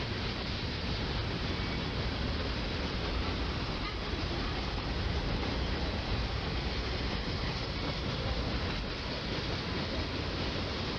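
Cars of a long Union Pacific freight train rolling past, steel wheels running on the rails in a steady, even noise.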